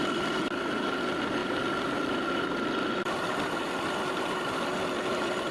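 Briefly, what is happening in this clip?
Harrison metal lathe running and turning steel workpieces, chiefly a steel axle being turned down.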